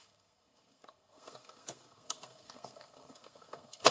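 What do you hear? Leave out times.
Manual hand-cranked die-cutting machine feeding a plate sandwich through its rollers to cut a tree die from cardstock.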